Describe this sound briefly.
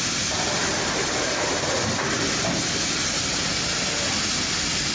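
Automatic screen-printing machine for table-tennis table tops working through its cycle under a steady hiss.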